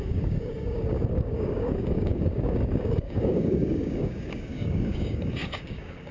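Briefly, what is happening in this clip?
Segway personal transporter rolling along a paved path.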